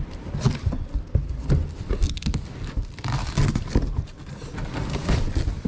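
Cardboard box being opened by hand: the flaps are pulled and folded back, with irregular rustling, crinkling and small knocks as the contents are shifted.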